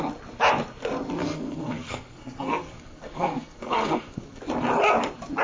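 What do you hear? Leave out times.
Dogs growling and barking as they attack a switched-off vacuum cleaner, biting at its floor head. The growling runs throughout, broken by a few short sharp barks.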